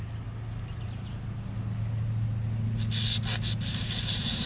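A steady low mechanical hum, joined about three seconds in by a high, flickering buzzing hiss.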